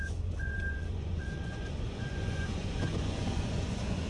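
Toyota's in-cabin reverse warning beeper: an even series of single-tone beeps a little under a second apart, stopping about three seconds in, as the car backs out of a parking space. A low steady cabin rumble from the running car sits underneath.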